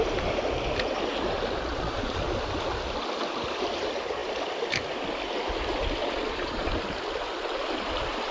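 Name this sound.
river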